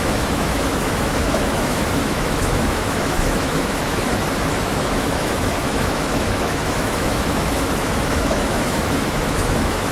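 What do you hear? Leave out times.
Steady rain falling, an even hiss with a few louder single drops standing out.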